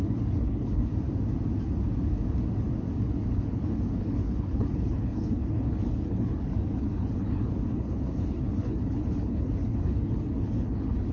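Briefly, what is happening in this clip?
Airbus A320 cabin on final approach, heard from a window seat over the wing: a steady, loud low rumble of airflow and engine noise.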